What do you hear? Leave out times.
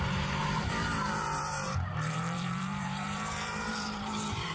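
Two drift cars running in tandem, their engines revving up and down over and over, with tires skidding and squealing.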